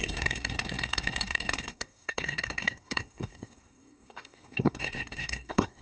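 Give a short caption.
Rapid light hammer taps on a steel drift, driving a press-fit pilot bearing adapter into a steel flywheel's centre bore.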